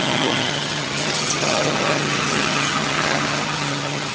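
Steady outdoor background rumble, low and unbroken, with no distinct calls or knocks.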